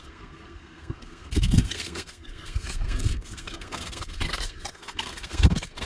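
Garden rake scraping over dry dirt and dead weeds in repeated strokes, starting about one and a half seconds in, with two dull thumps among them.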